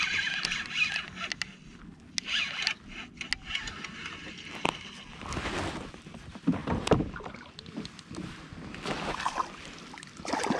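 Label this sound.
fishing reel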